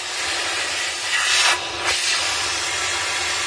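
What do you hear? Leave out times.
Vacuum cleaner running, its nozzle held to the holes in a washing machine's wash plate to suck out coins stuck beneath it.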